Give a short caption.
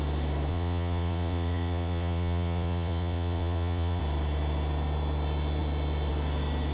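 New Holland tractor engine running steadily at a constant pitch, with a deep, even hum.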